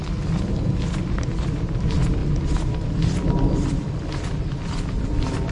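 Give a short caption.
A walker's footsteps on an earth woodland path, with low wind noise on the microphone.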